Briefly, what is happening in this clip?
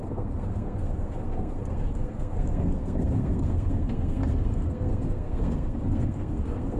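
Cabin sound of a Hino RK diesel coach on the move: road and engine noise with scattered knocks and rattles.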